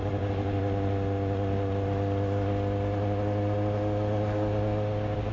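Sport motorcycle's engine running at a steady, even speed while riding, with a constant engine note and some road and wind noise.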